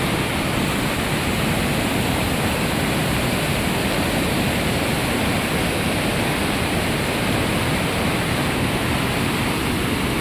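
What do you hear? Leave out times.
Flood-swollen river rushing.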